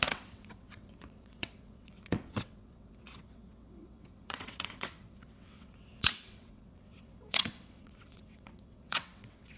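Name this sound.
slime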